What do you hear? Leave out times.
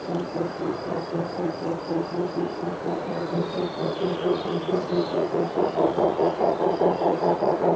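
Two-cylinder steam locomotive 24 009 working a goods train.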